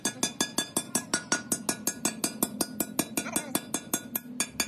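Rapid, even metallic clicking, about seven strokes a second, as the inside of a cast-iron truck differential housing is scrubbed by hand. The clicking stops near the end and a steady low hum takes over.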